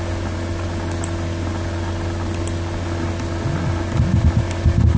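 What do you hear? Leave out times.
Computer keyboard keys struck repeatedly, picked up as dull thumps over a steady low electrical hum.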